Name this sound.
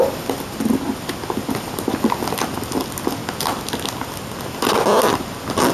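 plastic wrap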